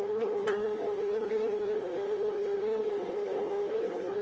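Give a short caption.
Rikon bandsaw running with no load: a steady hum with a few faint ticks.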